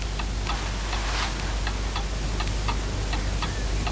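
A clock ticking faintly and steadily, a little under three ticks a second, over a low room hum.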